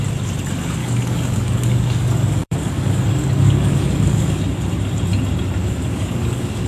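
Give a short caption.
Liquid poured from a tipped plastic bucket into a green plastic container, a faint, steady trickle broken by two very short silent gaps.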